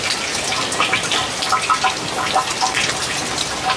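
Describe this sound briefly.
Steady rain falling, full of close, rapid drips and patters of drops striking surfaces.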